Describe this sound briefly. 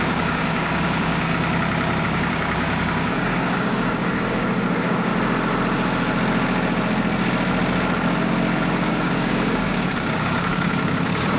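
Small 18-horsepower Yanmar diesel tractor engine running steadily, heard close up from the driver's seat as the tractor is driven.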